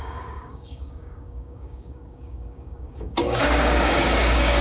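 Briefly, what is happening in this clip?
Two sharp clicks of circuit breakers being switched on.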